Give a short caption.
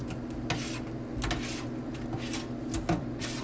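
A spatula scraping and clattering against a stainless steel sink basin as it turns fish fillets, in frequent irregular knocks, over a steady low hum.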